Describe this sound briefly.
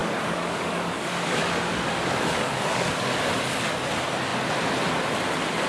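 Ocean surf washing onto a beach, a steady rushing noise with no distinct rise and fall of single waves.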